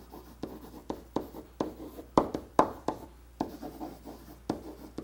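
Marker writing on a whiteboard: a run of short, irregular scratchy strokes and taps as letters are written out.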